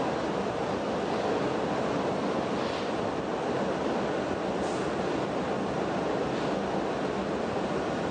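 Berlin U-Bahn type F79 car running through a tunnel, heard from inside the passenger compartment: a steady rumble of wheels on rails and running gear. There is a brief high hiss just before five seconds in.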